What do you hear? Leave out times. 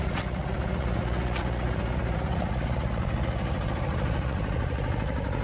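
Compact tractor engine running steadily while it carries a mounted hoe cultivator through the soil, with a few sharp clicks now and then.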